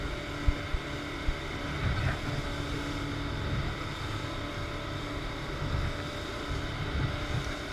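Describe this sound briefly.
Motorboat running at speed, its engine a steady drone under the wash of water and spray along the hull.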